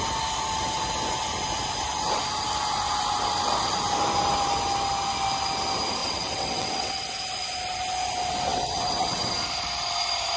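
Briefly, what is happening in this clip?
Zip line trolley's wheels running along the steel cable with a steady high whine that slowly falls in pitch, over the rush of wind on the microphone at speed.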